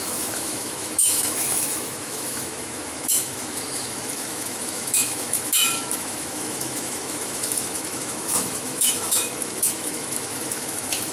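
A steel ladle stirring thick curry gravy in a stainless steel pot, clinking sharply against the pot's side now and then, over a steady low hiss.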